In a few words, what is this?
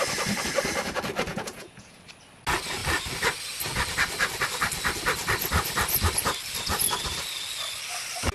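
hand saw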